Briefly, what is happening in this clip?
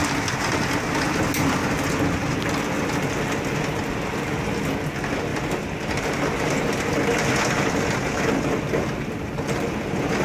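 Heavy rain pouring steadily onto a wooden deck in a hailstorm, heard from behind a glass door, with a few sharp knocks.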